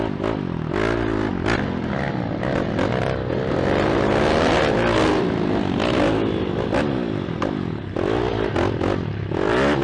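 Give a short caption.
YCF pit bike's single-cylinder four-stroke engine revving hard on the ride, its pitch climbing and dropping again and again through shifts and corners. It is heard from the rider's own helmet camera, under a heavy rushing noise.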